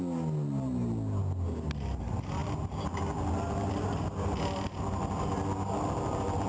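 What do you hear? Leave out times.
Touring-car engines running steadily on the starting grid, their low engine note continuous.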